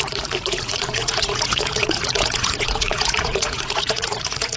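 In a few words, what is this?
water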